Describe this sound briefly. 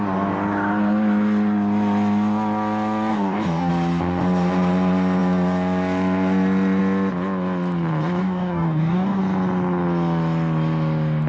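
Lada 2107 rally car's engine revving hard as the car is driven around a tight course, its pitch swinging up and down again and again with throttle and gear changes.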